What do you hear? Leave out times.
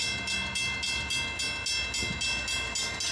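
Train horn blowing in separate blasts.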